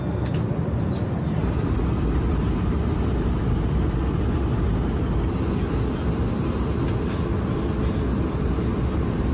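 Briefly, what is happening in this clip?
Steady low drone of an airliner cabin in flight: engine and air-conditioning noise.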